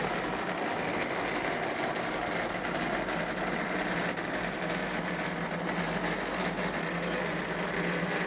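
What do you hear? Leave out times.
Automatic wall rendering machine running steadily as its trowel carriage climbs the mast, spreading mortar on the wall.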